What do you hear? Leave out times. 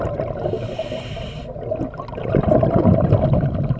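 Scuba divers breathing through regulators underwater.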